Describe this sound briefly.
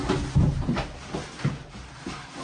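A tall wooden shelf unit being handled and shifted into position, its frame knocking and scraping.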